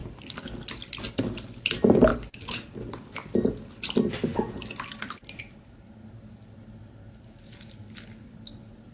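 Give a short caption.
Hands rubbing and swishing prunes in a bowl of water, with irregular splashing and squelching strokes.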